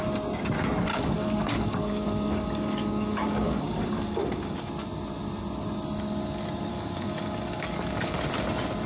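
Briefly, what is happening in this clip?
John Deere excavator's diesel engine running steadily while its bucket and thumb tear apart a wooden building, with repeated sharp cracks of splintering timber and knocks of debris.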